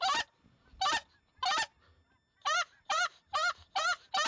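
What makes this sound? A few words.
goose call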